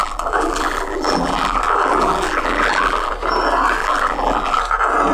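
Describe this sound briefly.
Metal ladle stirring and scraping around an aluminium kadhai of hot grape jelly mixture, in uneven strokes.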